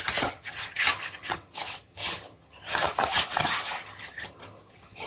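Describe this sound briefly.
Paper banknotes rustling and sliding as they are handled and tucked into clear plastic zipper pouches, with crinkling of the plastic. Irregular short rustles.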